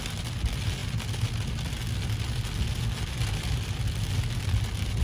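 Heavy rain falling on a moving car's roof and windshield, heard from inside the cabin as a steady hiss over a loud, steady low rumble of the car driving.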